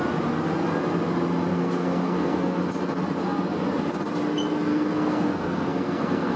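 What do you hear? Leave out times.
Dennis Dart single-deck bus engine and drivetrain, heard from inside the saloon, pulling the bus along. The engine note climbs steadily as the bus gathers speed.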